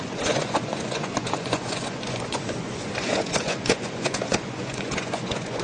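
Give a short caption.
Aluminium foil crinkling and rustling as it is folded by hand into a sealed packet, an irregular stream of small crackles.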